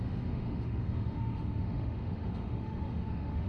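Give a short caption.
Coach engine running steadily on the highway, heard from inside the driver's cab.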